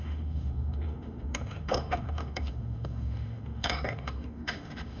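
Small metal spoon clinking and scraping against a ceramic soup bowl, a handful of light clinks over a steady low hum.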